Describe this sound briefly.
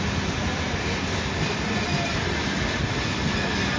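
Indian Railways passenger train's red-and-grey LHB coaches rolling slowly alongside the platform, a steady rumble and clatter of wheels over the rails.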